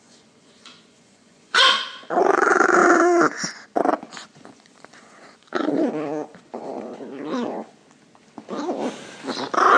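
Pet dogs snarling and growling in several separate bouts, opening with a sharp bark about one and a half seconds in.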